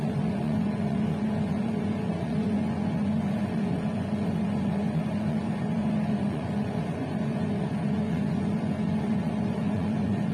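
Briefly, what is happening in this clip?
Steady hum of a moving passenger train.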